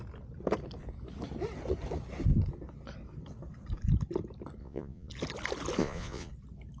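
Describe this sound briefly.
Light splashing and a run of short clicks and rattles as a hooked queenfish is held at the water's surface beside an inflatable boat and gripped.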